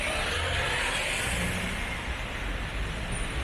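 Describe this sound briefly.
Motor traffic: low engine rumble throughout.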